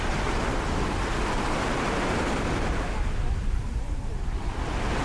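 Small waves breaking and washing up a sandy shore: one wash swells and fades over about three seconds, and the next begins to build near the end.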